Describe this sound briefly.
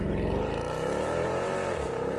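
Mercedes C63 AMG's V8 accelerating hard, its pitch climbing and dropping through gear changes.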